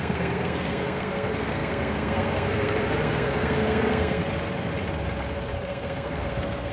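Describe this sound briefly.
Isuzu Cubic bus's V8 diesel engine heard from inside the moving bus.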